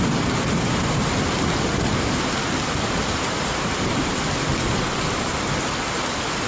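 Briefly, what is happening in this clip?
Steady rain with two rolls of thunder.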